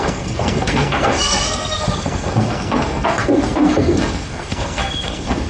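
Goats of a Sojat and Patira breeding herd bleating in their pen: one call about one and a half seconds in, then a few shorter bleats between three and four seconds.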